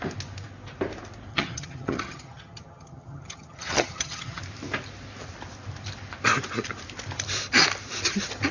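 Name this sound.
laughter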